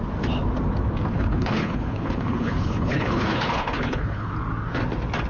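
A truck's diesel engine idling steadily, with short knocks and rattles from coiled air and electrical leads being handled.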